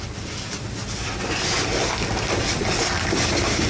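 Hands rummaging inside a cardboard box, rustling and crinkling the packaging with small scrapes and clicks, growing louder toward the end.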